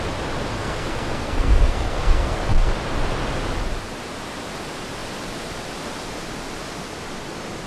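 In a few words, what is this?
wind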